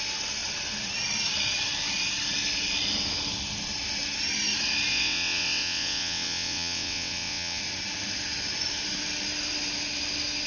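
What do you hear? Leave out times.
Volitation 9053 coaxial RC helicopter's small electric motors whining and its rotor blades buzzing in flight, the pitch wavering up and down as the throttle changes.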